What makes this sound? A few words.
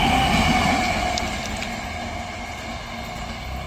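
train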